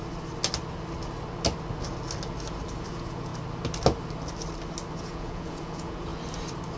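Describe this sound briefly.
Trading cards being handled: a stack flipped through and cards and packs set down on a table, giving a few light, irregular clicks and taps over a steady low hum.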